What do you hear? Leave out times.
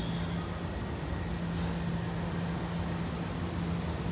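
WMATA Alstom-built 6000-series metro train rolling out along the platform: a steady running rumble with a low hum that comes and goes.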